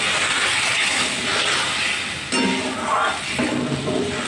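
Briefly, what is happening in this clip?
Hot water poured into a kadai of sizzling spiced oil and masala.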